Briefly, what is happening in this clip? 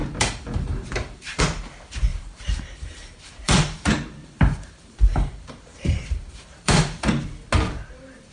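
A small rubber ball thudding against a toy basketball hoop's plastic backboard and rim and bouncing on a hard floor: about a dozen sharp thuds at irregular intervals.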